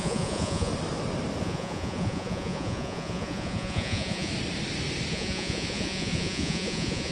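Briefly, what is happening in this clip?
Seaside ambience: a steady noise of surf, with wind rumbling on the microphone.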